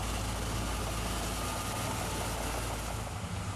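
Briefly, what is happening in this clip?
Heavy diesel engine of road-building earthmoving machinery running steadily.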